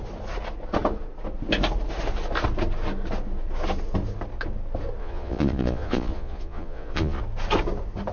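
Footsteps on loose rock and rubble in a mine tunnel: an irregular series of scuffs and knocks.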